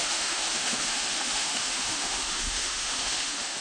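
Steady running water, the sound of a small cascade or stream, fading out near the end.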